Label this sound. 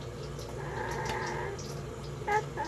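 cries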